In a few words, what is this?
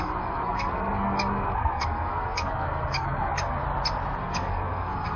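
ticking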